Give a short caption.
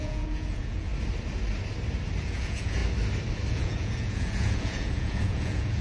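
Freight train of flat wagons loaded with concrete-mixer drums passing.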